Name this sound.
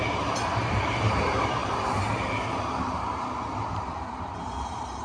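tram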